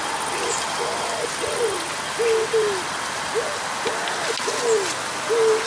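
A bird cooing: a run of short, low, arching notes repeated irregularly, with a single sharp click about four seconds in.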